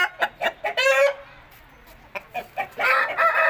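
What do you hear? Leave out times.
Roosters calling.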